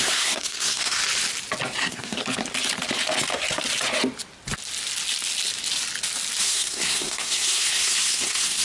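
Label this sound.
crinkling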